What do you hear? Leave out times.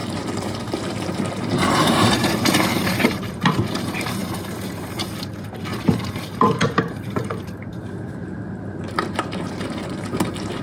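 Tomato-and-onion curry sauce simmering faintly in a stainless steel saucepan.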